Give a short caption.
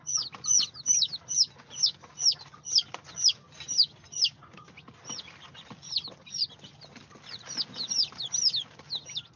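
A brood of day-old chicks (İspenç, Brahma, bantam Cochin and Sultan) peeping almost without pause.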